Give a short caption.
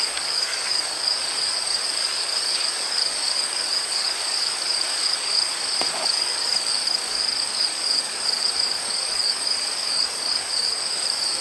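A steady chorus of crickets and other insects.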